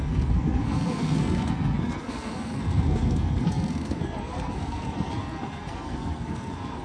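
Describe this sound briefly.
Wind rumbling on the microphone over the running engine noise of a boat moving across open water.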